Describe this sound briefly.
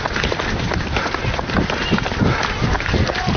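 Footfalls of a group of runners on a tarmac path, a steady rhythm of steps throughout, with indistinct voices mixed in.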